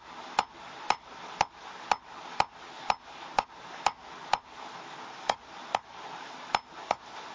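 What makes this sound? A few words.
hammer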